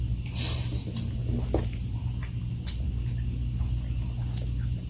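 Close-miked eating sounds: a bite of fried chicken egg roll being chewed, with scattered small wet clicks and smacks. A steady low hum runs underneath.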